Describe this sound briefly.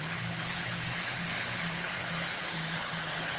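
Pro stock pulling tractor's turbocharged diesel engine running at full power under load as it drags the weight sled.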